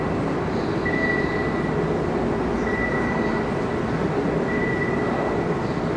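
Steady hum and hiss of a large hangar hall, with a thin high whistle that comes and goes about every two seconds.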